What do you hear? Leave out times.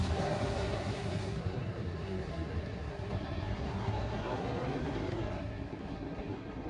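Automatic drive-through car wash machine working over a car, heard from inside the cabin: a steady rushing of brushes and water against the bodywork over a motor hum.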